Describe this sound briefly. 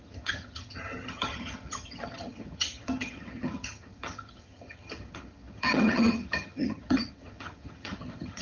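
Chopsticks and spoons clinking and scraping against ceramic bowls and a metal pan during a meal: scattered light knocks and clicks.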